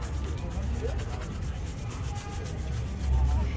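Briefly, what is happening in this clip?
A stiff-bristled shoe brush is scrubbed back and forth in quick strokes over a black leather shoe, making a steady rubbing.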